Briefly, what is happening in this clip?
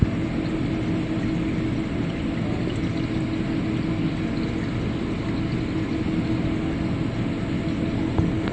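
Small reef aquarium's water pump running: a steady hum over the rush of circulating, bubbling water, with an occasional faint click.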